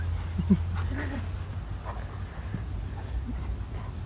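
A dog giving a few short, faint whines and yips, over a low steady hum.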